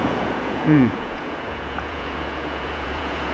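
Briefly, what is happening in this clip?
Steady wash of surf on a beach, with wind on the microphone.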